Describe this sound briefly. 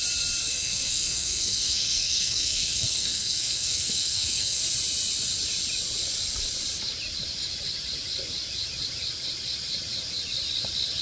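Steady outdoor insect chorus, a high hiss with a fast pulsing trill.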